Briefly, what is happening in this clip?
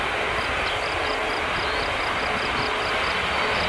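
Airbus Beluga ST's General Electric turbofan engines running as the aircraft moves on the runway: a steady whine over jet rush.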